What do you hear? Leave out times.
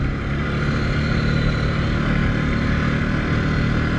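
Can-Am Outlander 450 L ATV's single-cylinder engine running under throttle while riding, with tyre and wind noise.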